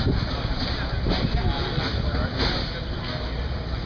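Indistinct voices over a steady low rumble of background noise.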